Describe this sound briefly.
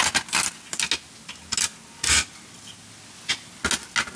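Irregular small metallic clicks and clinks of crimped ring and spade connectors and stiff wire pigtails being handled and fitted onto a relay and a terminal block on a steel plate.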